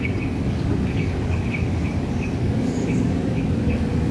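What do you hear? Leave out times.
Steady low traffic rumble.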